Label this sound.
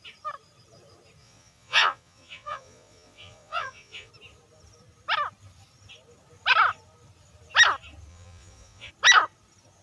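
grey francolin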